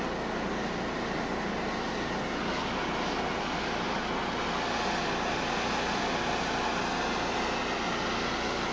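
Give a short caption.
Propane melting torch burning with a loud, steady rushing roar as it melts brass in a small furnace.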